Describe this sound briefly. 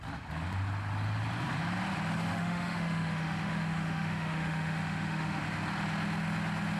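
Oliver 2255 tractor's Caterpillar V8 diesel idling.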